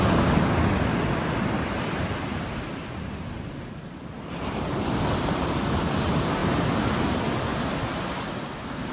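Ocean surf breaking and washing up a sandy beach, swelling and easing as the waves come in, with wind buffeting the microphone.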